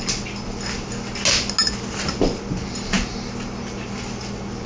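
Dogs' claws clicking and scrabbling on a tile floor, with light metallic clinks of collar tags, as a German shepherd and a corgi play. The clicks and clinks are scattered and irregular, a cluster of louder ones a little past one and a half seconds in.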